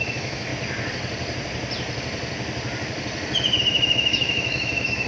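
Outdoor ambience: a steady low rumble, and about three and a half seconds in, a fast high trill, falling slightly in pitch, that lasts about a second and a half.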